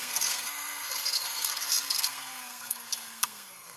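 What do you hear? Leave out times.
Electric hand mixer beating butter and sugar in a glass bowl.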